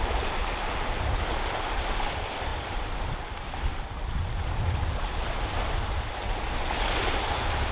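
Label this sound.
waves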